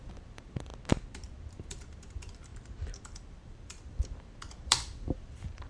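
Computer keyboard being typed on: separate, irregular key clicks, with one louder keystroke about four and a half seconds in.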